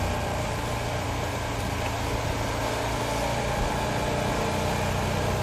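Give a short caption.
KTM 1290 Super Adventure's V-twin engine running at a steady pace while riding, a low, even drone.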